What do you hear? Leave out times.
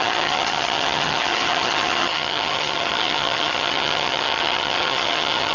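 Rock drilling rig running in a tunnel: a loud, steady mechanical noise with a constant whining tone, easing slightly a couple of times.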